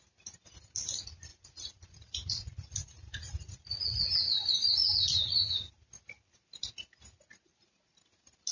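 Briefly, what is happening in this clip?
Light rain: scattered drops and drips pattering.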